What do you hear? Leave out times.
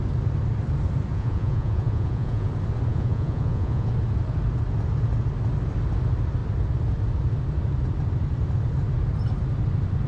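Steady low rumble of idling motorbike engines and street traffic at a stop.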